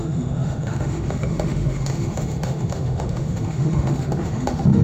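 A hand whisk stirring flour into beaten eggs and sugar in a bowl, with quick, irregular clicks and scrapes of metal against the bowl. A louder, low steady sound comes in just before the end.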